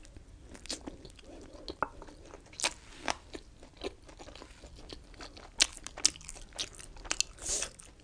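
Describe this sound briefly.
Close-miked eating of sauced chilli chicken wings and chowmein: wet chewing, biting and crunching, with many irregular sharp mouth clicks and smacks.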